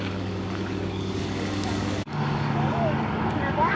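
A motor running with a steady low hum that breaks off abruptly about two seconds in and resumes at a slightly different pitch.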